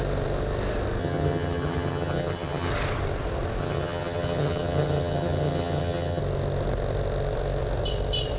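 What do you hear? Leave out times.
Motorcycle engine running at a steady cruise, with road noise and the surrounding street traffic.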